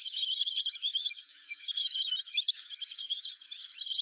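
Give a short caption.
A flock of fulvous whistling ducks calling, many short whistled calls overlapping.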